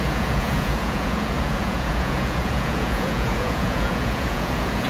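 Steady road and engine noise heard from inside a car's cabin while it drives through a road tunnel, with a strong low rumble and no separate events.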